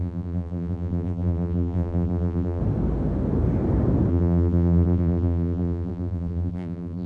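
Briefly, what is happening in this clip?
Beach ambience.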